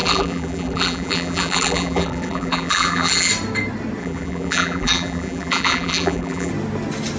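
A plate and paper napkin clattering and rustling in short, irregular bursts as a cannoli is picked up off the plate and handled, loudest about two and a half seconds in, over a steady low hum.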